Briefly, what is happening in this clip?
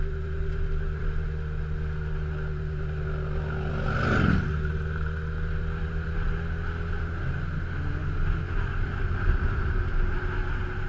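Honda CB1000R's inline-four engine running steadily at cruising speed, with wind rushing past.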